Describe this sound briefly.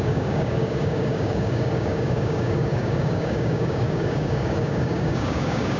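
Steady drone of a jet aircraft in flight, heard from aboard: engine and airflow noise with a constant low hum.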